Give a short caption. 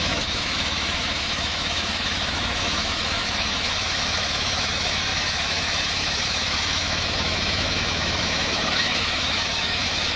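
Homemade band sawmill running steadily while its blade rips a board lengthwise, the drive motor droning underneath the hiss of the cut.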